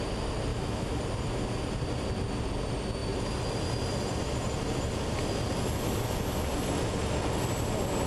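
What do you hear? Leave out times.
Steady rush of air around the cockpit and canopy of an engineless Schweizer 2-33A glider in a fast, steep turn, a loud low rumble with faint thin high whistles above it.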